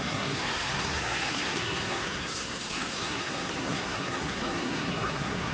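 Hot oil sizzling steadily in an iron kadai as jalebi batter is piped into it, over the steady running of an idling engine.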